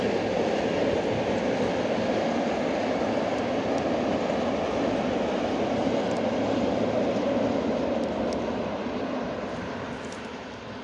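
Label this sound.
freight train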